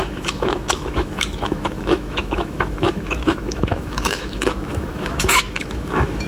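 Close-miked eating of a whole shrimp: the shell cracking and crunching as it is peeled and bitten, with chewing, in a dense run of sharp irregular clicks.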